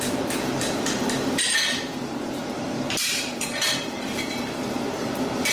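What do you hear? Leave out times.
Hammer blows ringing on a red-hot steel bar against a blacksmith's anvil as the bar is bent to shape.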